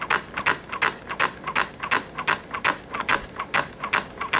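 Hand pump bottle being worked to force water into a model steam locomotive's boiler, its strokes giving a steady run of sharp clicks, about three a second, that stops near the end.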